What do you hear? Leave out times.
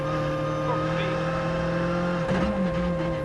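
Skoda Fabia R5 rally car's turbocharged 1.6-litre four-cylinder engine heard from inside the cockpit, holding steady revs through a corner.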